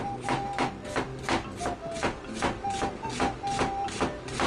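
Chef's knife chopping an onion on a plastic cutting board: steady, even knocks of the blade hitting the board, about three a second.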